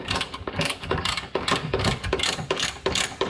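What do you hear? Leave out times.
A hand ratchet wrench clicks rapidly as a nut is worked off a rear subframe mount.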